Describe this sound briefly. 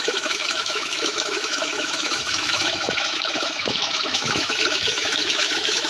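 Small stream running over stones, a steady trickling rush of water.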